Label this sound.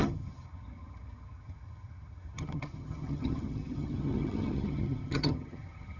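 van door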